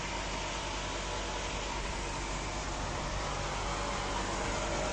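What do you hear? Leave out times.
Steady hum of an air conditioner's outdoor condenser unit running close by.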